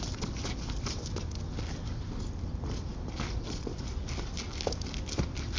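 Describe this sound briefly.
Sneakers tapping and scuffing on concrete in quick, irregular dance steps.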